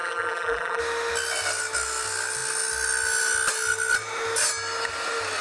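Evolution R210 compound mitre saw running at full speed with a steady motor whine; from about one and a half seconds in, its multi-purpose blade cuts through thin metal ducting for about three seconds, adding a harsh high-pitched scraping. Near the end the motor is switched off and the whine falls in pitch as the blade spins down.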